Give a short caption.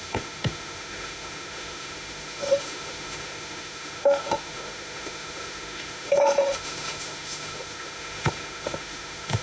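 Digging by hand in stony soil: repeated knocks and scrapes of a hand hoe's metal blade and falling earth.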